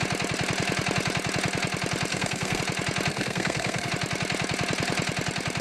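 An engine running steadily at idle, with a fast, even beat that does not change.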